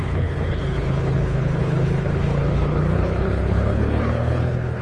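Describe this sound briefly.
1999 Suzuki SV650S's V-twin engine running on the move, its pitch rising and falling as the throttle is opened and eased through the bends.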